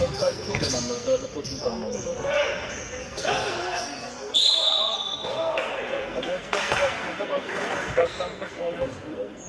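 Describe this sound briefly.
Basketball game sounds in a large gym: a ball bouncing on the hardwood court again and again, with players' voices calling out.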